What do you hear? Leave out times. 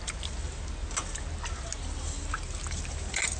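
Stainless steel plate and bowl clinking against each other now and then while small shrimp are washed by hand in the water-filled bowl.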